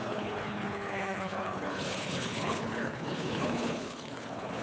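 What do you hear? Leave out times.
A pack of enduro race cars running at speed around a small oval, several engines at once, their pitch rising and falling as the cars pass and come through the turns.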